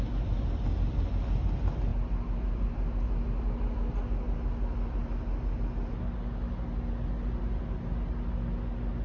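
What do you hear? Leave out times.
Steady drone of the ferry's machinery heard from the open deck, with an even low hum running through it and wind rumbling on the microphone.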